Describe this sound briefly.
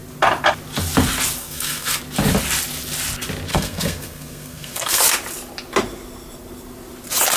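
Kitchen handling noises: a series of light knocks and clatters with short plastic rustles as a stack of gyoza wrappers is taken from its packet and set on a small wooden dish beside the filling bowl.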